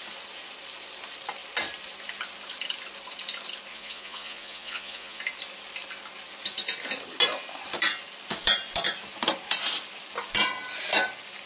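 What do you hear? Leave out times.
Kitchen background with a faint steady hum and occasional light clicks.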